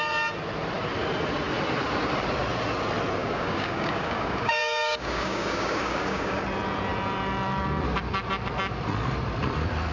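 Tractor horns honking over the steady running of passing diesel tractor engines. There is a short blast right at the start, another about four and a half seconds in, and a quick run of short toots about eight seconds in.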